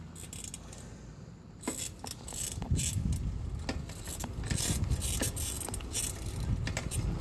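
A bicycle being ridden on a paved road: irregular mechanical clicks and rattles from the bike's drivetrain and frame over a low rumble of wind and tyres, which grows louder about one and a half seconds in.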